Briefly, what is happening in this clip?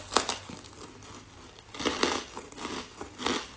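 Ice coated in matcha powder being bitten and chewed close to the microphone: sharp, crisp crunches in quick runs, with short pauses between bites.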